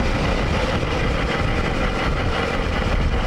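Benelli TNT 300's parallel-twin engine running steadily through an SC Project exhaust while the bike is ridden, heard from the rider's seat. It is loud, with a deep note the rider likens to a four-cylinder.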